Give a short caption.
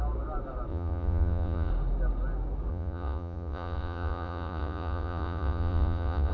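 Inside a moving car.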